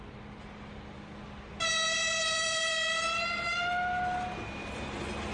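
DB class 232 diesel locomotive working hard under load as it pulls a freight train, its engine rumbling. About one and a half seconds in it sounds one long horn blast of nearly three seconds, a single note that rises slightly in pitch at its end. After the horn the engine grows louder as the locomotive draws near, with a thin high whine near the end.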